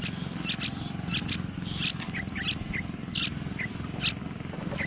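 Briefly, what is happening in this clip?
Yellow-vented bulbul nestlings' begging calls.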